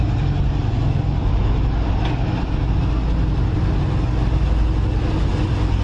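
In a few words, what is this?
diesel locomotive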